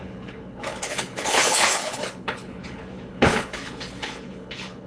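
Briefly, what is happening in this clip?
Kitchen handling noise from a bottle and a metal ladle.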